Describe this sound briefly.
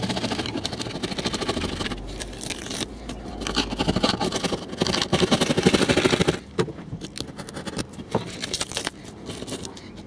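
Hand tool scraping glued ballast and cork underlay off a model railway baseboard as old track is ripped out.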